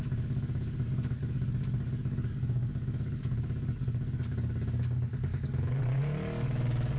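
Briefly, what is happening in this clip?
Tuned 180cc Yamaha MX King single-cylinder four-stroke running on a chassis dyno, holding a steady note.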